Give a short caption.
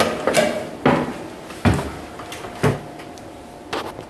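Footsteps on wooden steps.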